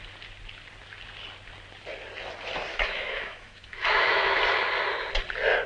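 A couple breathing close together in bed. A soft click comes about two and a half seconds in, then a long breathy sigh lasts nearly two seconds.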